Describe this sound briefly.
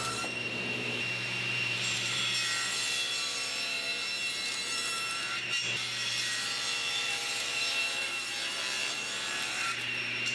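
SawStop table saw running with its steady blade whine and hum, cutting into plywood stood on edge against the fence.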